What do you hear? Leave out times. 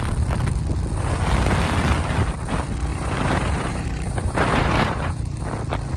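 Royal Enfield motorcycle running steadily at road speed, its engine rumble mixed with loud wind noise on the microphone.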